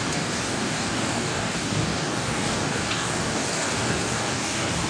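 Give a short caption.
Steady rain falling on a wet driveway and standing puddles, a constant even hiss with a few faint ticks of drops.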